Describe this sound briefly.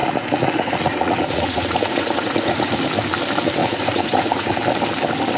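Liquid bubbling and gurgling steadily.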